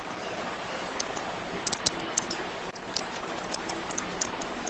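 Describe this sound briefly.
Scattered light clicks and ticks over a steady, faint background hiss with a low hum.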